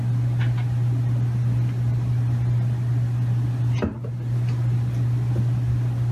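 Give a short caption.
A steady low electrical hum.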